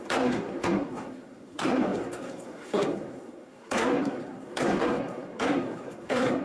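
Hammer blows on a tool set into the lock of a wooden door, as the door is being forced open. About eight sharp strikes, unevenly spaced under a second apart, each ringing briefly.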